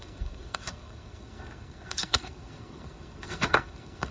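Trading cards being flipped through by hand: a few short, faint snaps and slides of card against card over quiet room tone.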